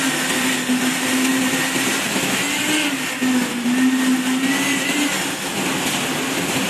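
A machine motor running steadily with a droning tone that wavers and dips briefly about three seconds in.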